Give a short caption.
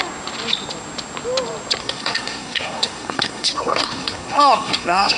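Tennis rally on an outdoor hard court.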